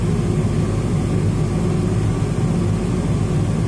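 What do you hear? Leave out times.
Steady mechanical hum and fan-like whir inside an enclosed Ferris wheel gondola as the wheel turns, with a faint steady high tone.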